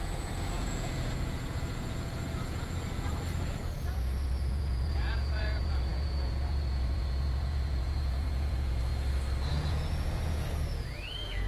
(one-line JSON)
{"title": "ถนน สี่พระยา Khwaeng Bang Rak, Khet Bang Rak, Krung Thep Maha Nakhon, Thailand - Flussbus Bangkok", "date": "2017-08-29 12:40:00", "description": "A boat bus running along the river in Bangkok. Theres people, the motor and an occasional whistling which was produced by the boats co-sailor, signaling the captain how close he is to the next landing stage, whether the rope has been fixed or losened, and whether the boat is ready to take off again -- a very elaborate whistling technique.", "latitude": "13.73", "longitude": "100.51", "altitude": "4", "timezone": "Asia/Bangkok"}